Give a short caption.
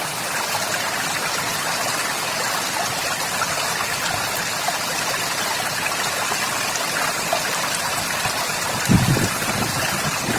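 Forest stream flowing, a steady rush of water.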